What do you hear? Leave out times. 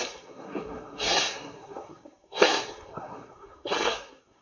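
A person breathing hard while blowing up an inflatable vinyl raft by mouth.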